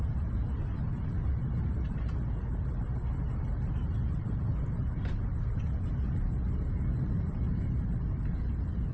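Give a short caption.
Steady low rumble of outdoor night-time thunderstorm ambience.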